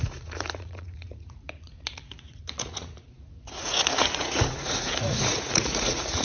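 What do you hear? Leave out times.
Foam packing peanuts and bubble wrap rustling as a hand digs through them in a cardboard box.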